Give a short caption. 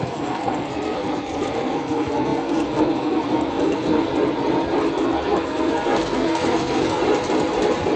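O scale model trains running on the layout's track.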